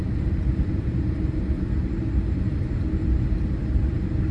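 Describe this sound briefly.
Steady low rumble of a Boeing 787-8 jet airliner, its engines and rushing air running evenly without a break.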